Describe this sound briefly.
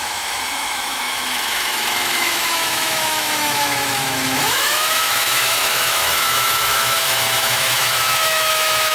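Corded electric drill boring a hole into a cement wall.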